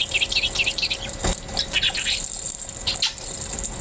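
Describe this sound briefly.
Budgerigar chirping and warbling: a long run of short, quick high chirps and squeaks.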